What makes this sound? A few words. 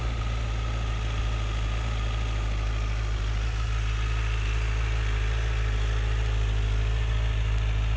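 motorcycle engine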